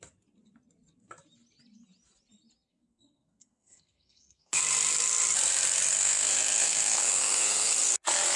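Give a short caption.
A cordless drill runs in bursts on wood.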